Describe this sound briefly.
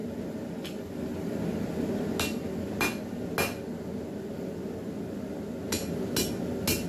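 Hand hammer striking a hot 3/8-inch steel bar on an anvil.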